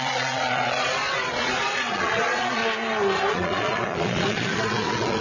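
SUV engines revving hard in loose desert sand, the pitch rising and falling several times over a steady hiss.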